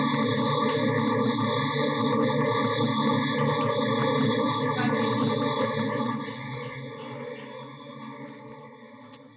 tondatei.de: lautsprechertest testton
test, alarm, testfrequenz, funktionstest, funkhaus deutschlandfunk